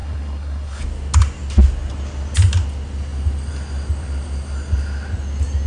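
A few sharp computer mouse and keyboard clicks, the loudest about a second and a half and two seconds in, over a steady low hum.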